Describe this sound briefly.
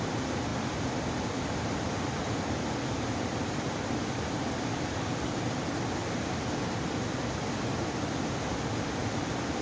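Dam water rushing steadily, an even noise that does not change.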